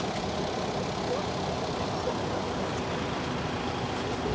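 Steady outdoor din of road vehicles running, with faint distant voices mixed in.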